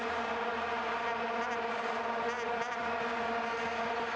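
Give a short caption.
Massed vuvuzelas blown by a stadium crowd: one continuous drone on a single held note with its overtones, running steadily with no rise or fall.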